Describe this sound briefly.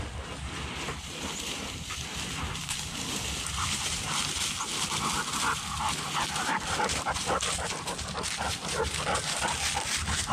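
Bird dog panting as it works through dry cover.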